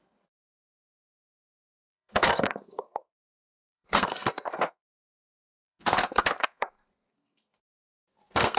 Sound effects > Natural elements and explosions
rock impact sounds distorted 01032026
sounds of rock stone destoryed sounds or impact sounds. I used audaciity with distortion effects applied.